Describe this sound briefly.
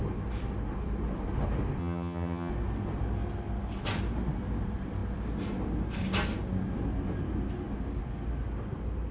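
Loud onboard running noise of a JR E231-0 series commuter train motor car: a steady rumble of wheels, motors and floor, with a few sharp clacks of the wheels over rail joints.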